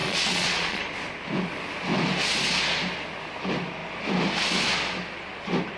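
Steam locomotive pulling away slowly: softer rhythmic exhaust beats, with three loud bursts of steam hissing about two seconds apart as steam blows out low at the cylinders.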